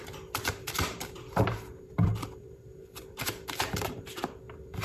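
A deck of oracle cards being shuffled by hand: a run of sharp, irregular card clicks and slaps at several a second, easing off a little after two seconds in, then starting again.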